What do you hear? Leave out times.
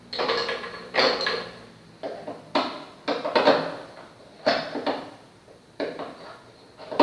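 A string of about nine short, irregular scraping and rattling noises from hands working against the wall panel at the light switch.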